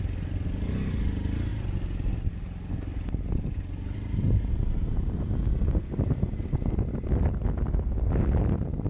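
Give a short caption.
Motorcycle engine running at changing revs while riding a rough dirt track, almost drowned by heavy wind noise on the microphone, with irregular knocks and clatter from the bumps.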